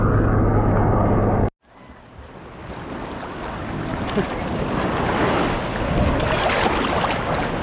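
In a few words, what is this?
water splashing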